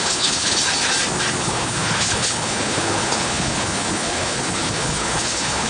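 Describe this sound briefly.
Compressed air hissing from an air-hose nozzle, blowing dust out of a desktop computer case, loud and uneven, in blasts.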